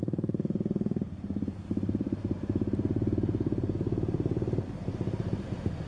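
An engine running steadily at an even speed, with close regular firing pulses, dipping briefly about one and a half seconds in.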